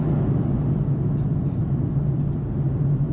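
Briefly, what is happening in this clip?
Steady cabin noise of a jet airliner in cruise: engine and airflow noise with a strong low hum.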